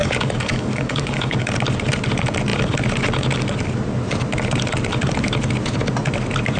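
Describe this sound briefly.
Continuous typing on a CannonKeys Rekt1800 mechanical keyboard fitted with silent switches (lubed, filmed Silent Alpacas) and GMK 8008 keycaps. The keystrokes are quiet, muffled taps in a dense, steady stream, with an occasional sharper, louder key strike.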